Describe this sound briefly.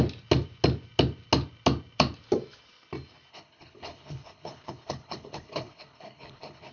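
Axe blade paring and scraping wood from the underside of a log in short, repeated strokes.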